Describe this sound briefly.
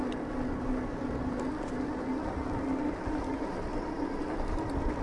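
Super73 electric bike's hub motor whining steadily under power while riding over dirt, over a low rumble of wind and trail noise.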